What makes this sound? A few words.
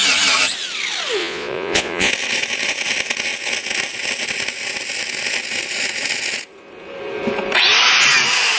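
angle grinder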